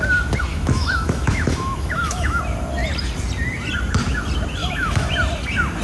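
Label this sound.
basketball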